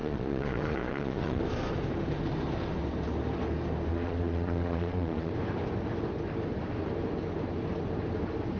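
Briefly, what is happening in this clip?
Large bus's diesel engine running under way, heard from inside the passenger cabin, its low drone rising and falling with the throttle.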